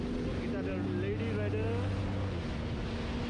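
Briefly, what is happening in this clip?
Sea-Doo jet ski engine running under way.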